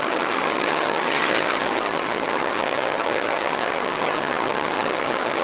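Steady background hiss of room noise, with a brief rustle about a second in.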